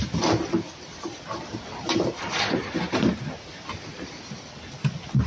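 A fox and a cat scuffling about on straw: a few short, irregular bumps and rustles, loudest about half a second in and around two and a half seconds in.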